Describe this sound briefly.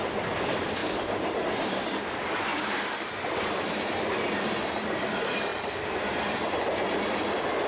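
A freight train's cars rolling past, loud and steady, with the wheels clacking in a regular rhythm over the rail joints.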